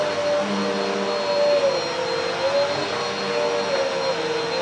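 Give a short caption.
Black+Decker Airswivel bagless upright vacuum cleaner running steadily while pushed back and forth over a rug, a constant high whine over the motor.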